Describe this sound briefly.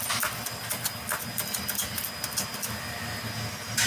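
Chef's knife chopping fresh coriander on a plastic cutting board.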